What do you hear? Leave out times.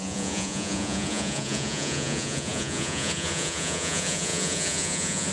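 Engines of vintage jalopy coupe race cars running together as the pack circles a dirt oval. Several engine notes overlap, steady with slow rises and falls in pitch.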